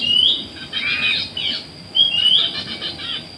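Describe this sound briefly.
Black-capped babbler calling.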